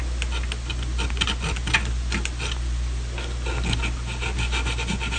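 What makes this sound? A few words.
file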